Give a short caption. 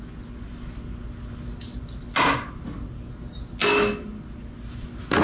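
A power drill runs in short bursts, backing fasteners out of an ATV's plastics and frame.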